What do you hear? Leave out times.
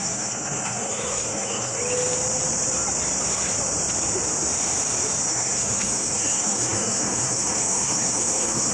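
A chorus of cicadas in the trees makes a continuous high-pitched buzzing drone.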